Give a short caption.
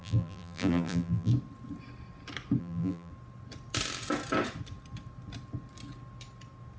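Small clicks, taps and rattles of plastic blaster parts and metal screws and nuts being handled and fitted together on a wooden workbench.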